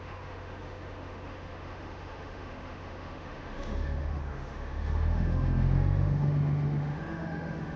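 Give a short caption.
Kenworth W900 semi truck's diesel engine running as the truck moves slowly, with the throttle opening and easing off in several surges.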